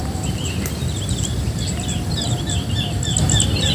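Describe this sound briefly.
Rural field ambience: a steady high insect drone and quick runs of small high chirps, over a low rumble of wind on the microphone.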